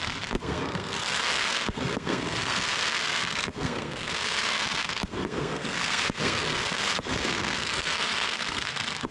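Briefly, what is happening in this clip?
Aerial fireworks display.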